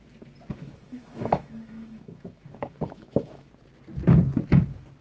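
Pencil writing on a notebook page, with scattered short taps and knocks. The two loudest thumps come about half a second apart near the end.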